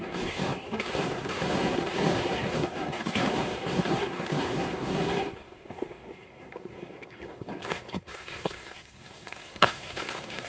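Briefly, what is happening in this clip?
Agricultural rain gun sprinkler whose water jet comes and goes.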